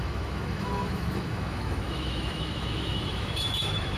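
Steady city road traffic noise, a continuous low rumble of passing vehicles.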